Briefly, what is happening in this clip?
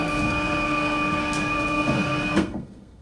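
Twin-shaft shredder running with a steady motor and gearbox whine and scattered sharp cracks as its cutter discs chew through shredded children's shoes.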